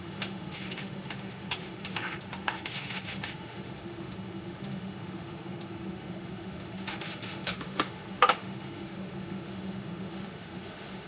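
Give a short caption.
Stainless-steel kitchenware clinking and a spoon stirring in a small metal bowl, as scattered clicks over a steady low hum.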